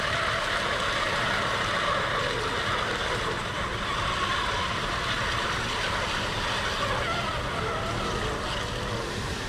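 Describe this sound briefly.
Steady hiss of steam escaping from a heated iron shrimp-cracker press as its lever holds the plates clamped on the batter.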